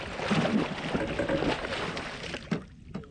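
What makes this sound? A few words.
fish splashing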